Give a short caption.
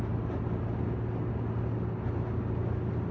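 Steady road and engine noise inside the cabin of a moving car, with a constant low hum under it.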